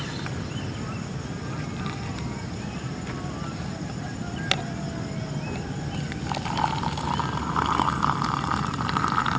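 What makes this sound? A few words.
pouring water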